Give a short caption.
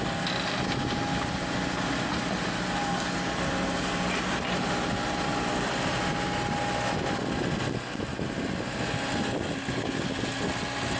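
Komatsu PC75UU compact excavator's diesel engine running under hydraulic load, its pitch shifting now and then as the boom and bucket work. Scattered knocks and scrapes come from the bucket digging soil and dumping it into a dump truck bed.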